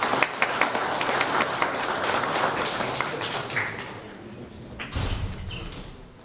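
Audience applause: many hands clapping, dying away about four seconds in. A dull thump follows near the end.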